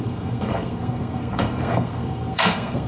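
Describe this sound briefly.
Wooden spatula stirring cooked pasta in a frying pan: irregular knocks and scrapes of the spatula against the pan.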